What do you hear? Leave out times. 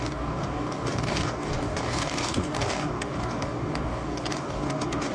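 Plastic layers of a 5x5x5 V-Cube being turned by hand.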